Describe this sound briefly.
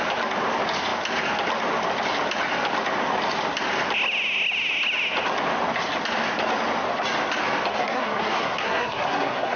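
Automatic shoelace tipping machine running: a steady, fast mechanical clatter from its winding wheels and mechanism.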